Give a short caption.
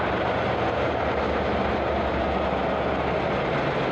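Taiwan Railway R100-class diesel-electric locomotive (R102) running light at low speed, its diesel engine growing steadily louder as it draws alongside and passes close by.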